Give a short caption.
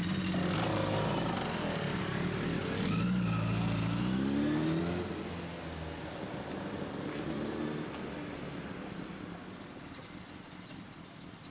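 Motorcycle engines running.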